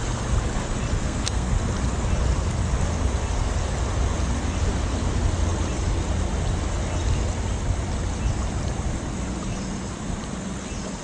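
Steady rushing of a shallow stream flowing around the wader, under a heavy low rumble, with a single sharp click about a second in.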